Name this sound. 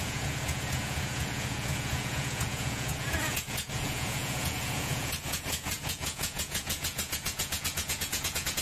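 band sawmill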